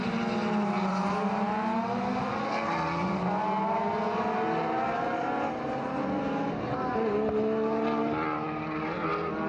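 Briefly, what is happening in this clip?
Several race car engines running together at high revs, their pitch climbing and dropping back again and again as the cars accelerate through the gears.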